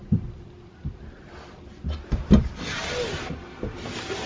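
A few sharp knocks and two scraping, rubbing noises, with a camera drone's faint steady hum behind them.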